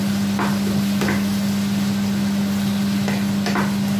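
Wooden spatula stirring a frying pepper-and-onion mixture in a pan, with a steady sizzle and a few sharper scrapes of the spatula against the pan, about four in all. A steady low hum runs underneath.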